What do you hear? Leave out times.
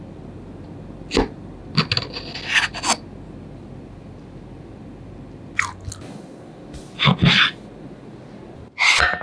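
Food-preparation handling sounds: a string of sharp clicks, scrapes and short crunchy rustles.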